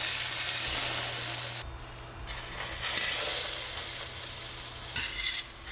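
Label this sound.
frying food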